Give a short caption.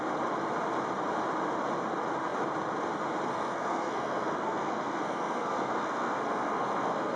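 Steady road and wind noise of a car driving at speed, heard from inside the cabin.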